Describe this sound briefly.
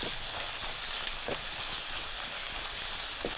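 Food sizzling in hot oil in a pan while it is stirred, with a steady frying hiss and many small clicks and scrapes from the spatula.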